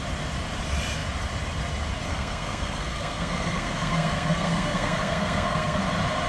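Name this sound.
engine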